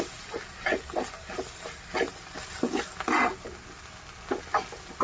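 A slotted spoon scraping and stirring bitter gourd and onions frying in oil in a metal pan, over a steady sizzle. The scrapes come quick and irregular, about three a second, the loudest about three and a half seconds in.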